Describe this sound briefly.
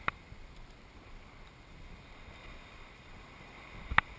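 Steady outdoor background of wind and small waves washing onto a sandy shore.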